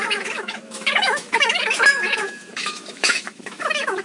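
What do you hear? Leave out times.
Dogs eating dry kibble from stainless steel bowls.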